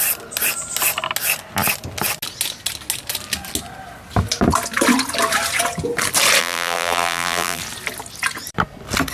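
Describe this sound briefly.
Food preparation on a wooden chopping board: a kitchen knife cutting and a julienne peeler shredding a carrot, heard as repeated short scraping strokes and knocks on the board.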